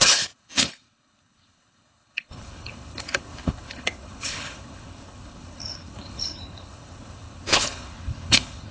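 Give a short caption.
AT Vulcan 2 Tactic PCP air rifle firing: sharp single shot cracks.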